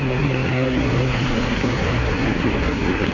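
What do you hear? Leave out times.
Motorcycle engine running steadily at cruising speed, heard from on the moving bike with rushing wind on the camera microphone.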